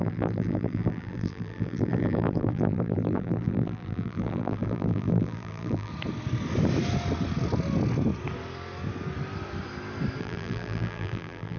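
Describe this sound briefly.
Wind rumbling in gusts on the microphone.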